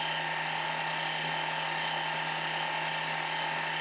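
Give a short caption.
Milling machine taking a cut with a 5/8-inch end mill, milling a flat on the tang of an MT3 arbor under flood coolant: a steady machining noise over a constant hum.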